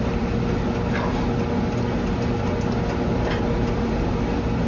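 Wooden spatula stirring thick chili in a small metal saucepan: soft stirring with a few faint taps of the spatula against the pot, over a low steady hum.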